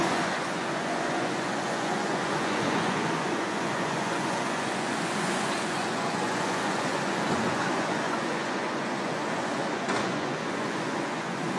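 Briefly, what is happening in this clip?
Ice karts driving around an indoor ice rink track: a steady, echoing motor noise that rises and falls as the karts pass.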